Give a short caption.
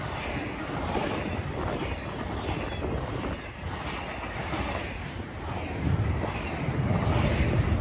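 Double-stack intermodal freight cars rolling past at speed: a continuous rumble with the wheels clicking in a steady rhythm.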